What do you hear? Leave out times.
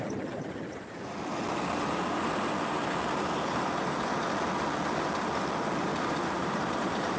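A military helicopter in flight, heard from on board.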